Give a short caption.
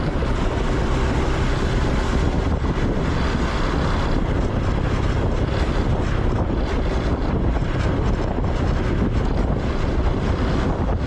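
Honda Super Cub C125's 125cc single-cylinder engine and exhaust running steadily as the bike is ridden, with wind buffeting the microphone.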